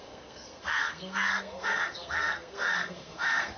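A bird's harsh calls, about six in a row at roughly two a second, starting about a second in.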